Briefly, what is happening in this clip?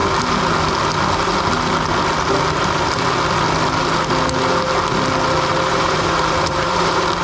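Philips countertop blender running steadily, its motor whirring as it purées a thick chilli and shrimp-paste sambal.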